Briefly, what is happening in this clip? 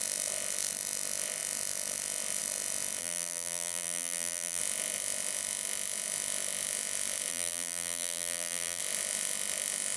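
AC TIG welding arc on 6061 aluminum tubing at about 120 amps, a steady unbroken buzzing hiss as a joint is welded with 5356 filler rod.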